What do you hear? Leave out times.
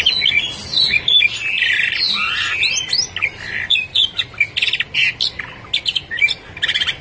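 Canary singing: a continuous, rapid run of chirps, short whistles and buzzy trills.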